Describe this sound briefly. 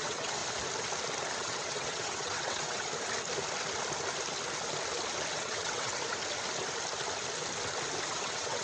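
Stream water flowing steadily over rocks in a small cascade, a constant rushing with no letup.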